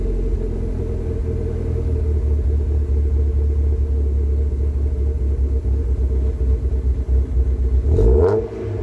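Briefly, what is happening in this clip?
A stock 1.8-litre four-cylinder Mazda Miata engine heard through a Borla aftermarket exhaust at the tailpipes.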